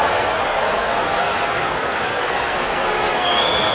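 Ballpark crowd noise, a steady wash of crowd sound and applause, just after a home run lands in the left-field seats. A faint steady high tone comes in near the end.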